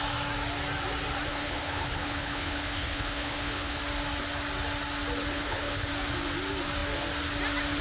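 Ornamental fountain spray splashing down into its pool, a steady hiss of falling water, with a steady low hum running underneath.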